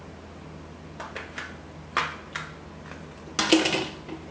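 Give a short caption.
Plastic clicks and clatters of a smartphone's back panel and battery being handled: separate sharp clicks.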